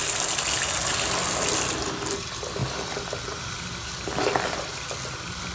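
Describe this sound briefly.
A bathroom faucet running into a sink while a lathered foam sponge is squeezed and rinsed under the stream. The water sound swells louder several times as the sponge is wrung.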